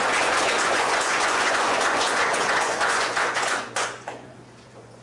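Audience applauding: dense clapping that dies away about four seconds in, with a few last claps, over a steady low electrical hum.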